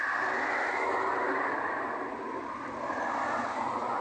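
A car driving past close by, mostly the hiss of its tyres on the road, swelling in at the start and fading off near the end.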